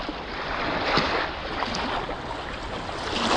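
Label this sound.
waves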